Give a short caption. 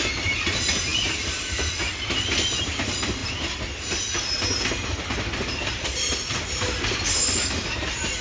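Freight train rolling past, its wagons' wheels rumbling and clattering on the rails.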